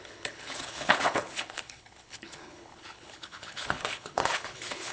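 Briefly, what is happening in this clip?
Paper pages of a spiral-bound sketchbook being handled and turned by hand: irregular rustles and brushes against the paper.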